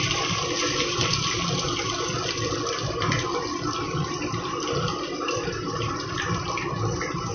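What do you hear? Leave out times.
Flour-battered chicken pieces sizzling in hot oil in a wok: a loud hiss as the first pieces go in, slowly dying down, with small crackles.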